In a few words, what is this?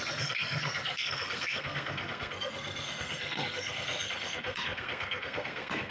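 hammer on anvil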